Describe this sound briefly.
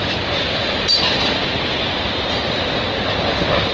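CN freight train of tank cars rolling past, its wheels giving a steady rumble and rail noise with a thin high steady tone and a few clacks.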